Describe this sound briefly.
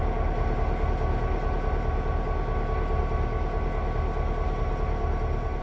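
EMD GP38-2 diesel-electric locomotive idling: its 16-cylinder two-stroke EMD 645 diesel runs at a steady idle, a low, even drone with steady higher tones above it.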